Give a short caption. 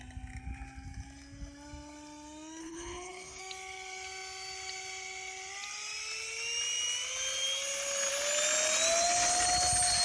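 Sapac EF2000 RC Eurofighter's electric motor whining as the throttle is opened for its takeoff run.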